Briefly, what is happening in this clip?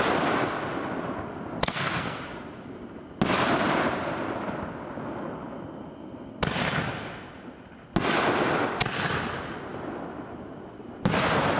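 Consumer aerial firework cakes firing shells in quick succession.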